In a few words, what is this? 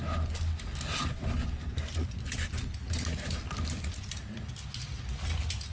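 carabiners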